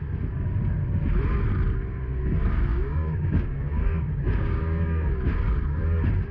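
Mercury 2.0-litre V6 two-stroke outboard running hard on a speedboat at speed, its pitch rising and falling several times, with wind and spray noise and repeated thumps as the hull hits the chop.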